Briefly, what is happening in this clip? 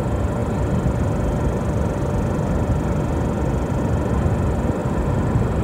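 Steady low rumble of an idling vehicle, heard from inside its cabin, with a faint even hum over it.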